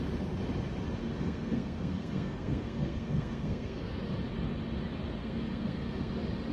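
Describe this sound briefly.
Indian passenger express train at a station platform.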